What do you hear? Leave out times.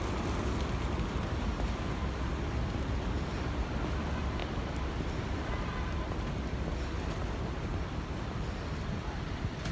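Steady city street traffic noise, with a low rumble of wind on the microphone.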